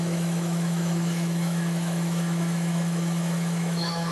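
CNC router spindle of a Sainsmart Genmitsu PROVerXL 4030 V2 running at a steady speed, a constant hum over a hiss, as the two-flute end mill is lowered toward the wood. There is a brief high chirp about four seconds in.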